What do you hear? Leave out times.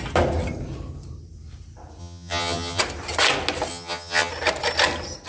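Edible-nest swiftlets clicking rapidly as they echolocate in the dark nesting house.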